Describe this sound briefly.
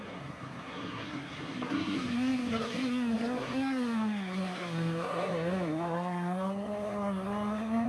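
Historic rally cars at full attack on a tarmac special stage, one after another. Their engines rev hard and climb in pitch, dropping sharply at each gear change.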